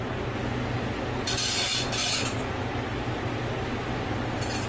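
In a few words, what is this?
spatula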